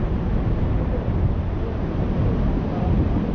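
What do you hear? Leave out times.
Sea surf breaking and washing over a pebble shore against concrete tetrapods.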